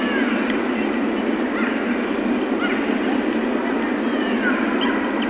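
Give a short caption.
Birds calling in short, scattered chirps and whistles over a steady hiss.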